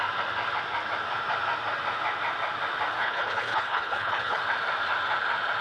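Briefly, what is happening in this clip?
HO scale model train running on layout track.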